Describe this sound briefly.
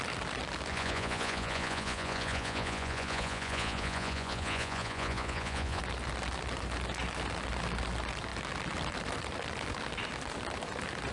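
Spring rain falling steadily: an even hiss with scattered ticks of single drops.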